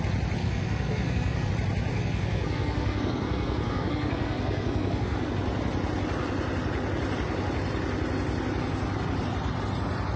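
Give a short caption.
Peanut-shell grinding mill running at full speed, driven by a small stationary engine, with a steady, loud mechanical din as the shells are ground to powder.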